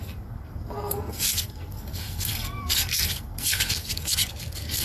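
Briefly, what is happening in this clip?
A kitten mewing while its claws are being clipped: three short, high mews that rise and fall in pitch.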